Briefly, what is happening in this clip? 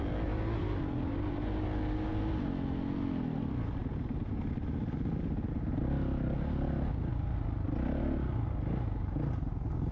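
Kawasaki KX450 four-stroke single-cylinder dirt bike engine running close up under the rider, its pitch rising and falling with the throttle as it rides a rough dirt trail.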